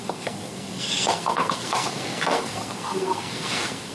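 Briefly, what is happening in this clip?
Handling noise from the pried-open JBL GO 2 speaker.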